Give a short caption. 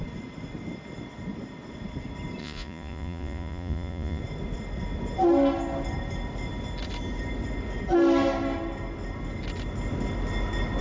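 Norfolk Southern GP38-2 diesel locomotive approaching and passing close by: a bell rings steadily.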